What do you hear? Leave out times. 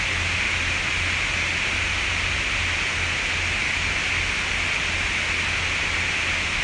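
Steady background hiss over a low hum, with no distinct events.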